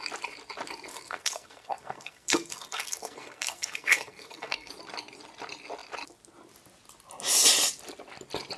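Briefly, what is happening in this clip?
Close-miked chewing and mouth sounds of a person eating spicy stir-fried seafood noodles.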